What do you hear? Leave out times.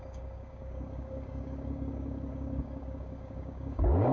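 BMW M140i's 3.0-litre turbocharged straight-six, with an M Performance rear silencer and Remus midpipe, starts up, flares and settles to idle.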